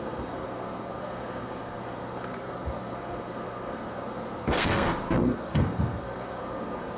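Iron shot in a golf simulator bay: a 6-iron strikes a ball off the hitting mat with a loud crack as the ball smacks into the impact screen, followed by a few lighter knocks over the next second or so.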